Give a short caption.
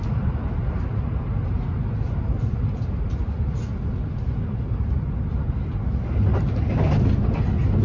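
Running noise of a Kintetsu 80000 series "Hinotori" limited-express train at speed, heard inside the passenger cabin: a steady low rumble with scattered short clicks from the wheels on the rails.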